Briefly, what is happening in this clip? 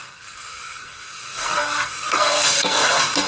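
Tools working hardwood.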